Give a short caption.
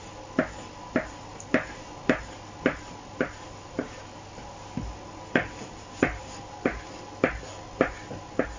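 Knife cutting a rope of dumpling dough into pieces on a plastic cutting board.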